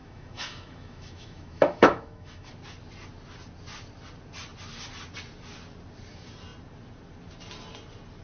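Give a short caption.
Handling noise at a saw vise as a Dunlop saw set is worked on the teeth of a crosscut handsaw.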